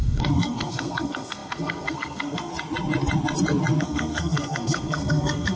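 PEMF therapy machine pulsing through a figure-eight loop wrapped around a horse's leg joint: an even train of clicks, about seven a second, starting about half a second in over a low hum. Its pitch is what the treatment listens for: a deeper sound suggests the joint is absorbing more energy.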